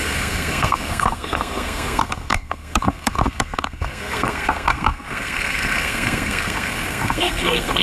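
A quick run of sharp knocks, about four a second, loudest between about two and five seconds in, over a steady background hiss.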